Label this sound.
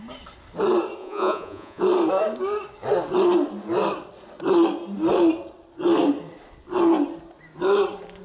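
dog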